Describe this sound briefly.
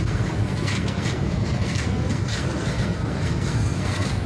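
Double-stack intermodal freight cars rolling very slowly past: a steady low rumble from the wheels on the rails, with scattered sharp clicks and clanks.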